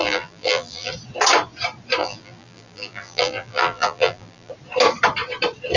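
Irregular clicks, taps and light knocks of small objects being handled, a few per second at uneven intervals, with a short rustle among them.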